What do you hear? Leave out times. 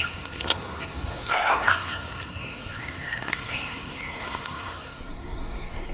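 Water splashing and trickling in short separate bursts.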